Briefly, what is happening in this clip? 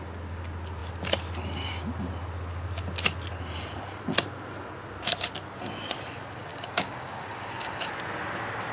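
Fillet knife scraping and clicking against a halibut's bones and the cutting board while the fish is filleted: many short sharp clicks and scrapes. Behind it.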